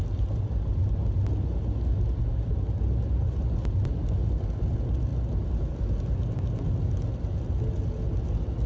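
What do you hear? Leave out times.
Car driving on a rain-soaked freeway, heard from inside the cabin: a steady low rumble of the engine and tyres on the wet road.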